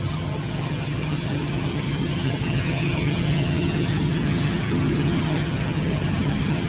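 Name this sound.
rumble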